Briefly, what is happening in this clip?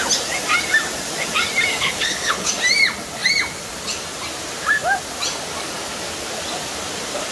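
Rushing water pouring down a natural rock water slide into a river pool.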